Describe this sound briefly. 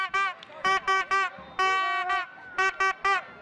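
A horn blown over and over in short, irregular toots, every one on the same note.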